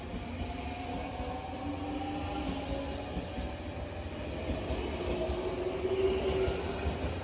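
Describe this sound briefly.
JR Central 383 series electric limited-express train pulling away and accelerating past, its electric traction motors whining in tones that rise slowly in pitch over a steady low rumble of wheels on rail.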